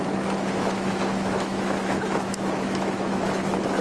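Motorboat under way with its engine running in a steady hum under a rush of wind on the microphone and water noise, with frequent small slaps as the hull meets the waves.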